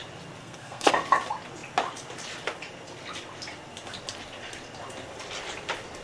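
Water dripping: scattered, irregular drips and taps, with a cluster of louder knocks between about one and two seconds in.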